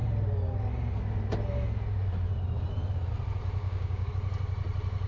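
A Honda Pioneer 1000-5 side-by-side's 999 cc parallel-twin engine running steadily under way, heard from the driver's seat. There is a single sharp click about one and a half seconds in.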